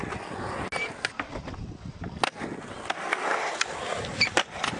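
Skateboard wheels rolling and carving on a concrete bowl, with several sharp clacks of boards striking the concrete.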